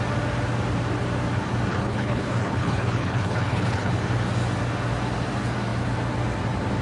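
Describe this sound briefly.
Steady outdoor city noise heard high up from a tower balcony.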